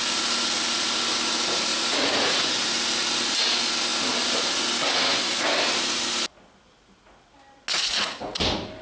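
A steady workshop hiss with a few brief scraping handling sounds as a thin cut steel plate is lifted off a plasma-cutting table. It breaks off abruptly into near silence for over a second, and near the end a stick-welding arc strikes and runs with a steady hiss.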